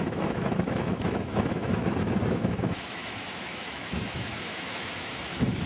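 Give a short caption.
Hurricane wind gusting and buffeting the microphone, with driving rain.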